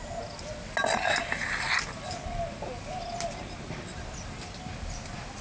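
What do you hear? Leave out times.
A metal measuring cup clinking and scraping against a stainless steel mixing bowl as gram flour is scooped and poured.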